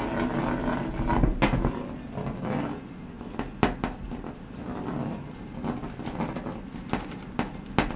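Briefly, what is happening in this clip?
Scattered small clicks, knocks and scrapes of hard objects.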